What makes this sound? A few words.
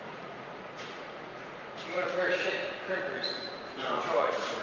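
slam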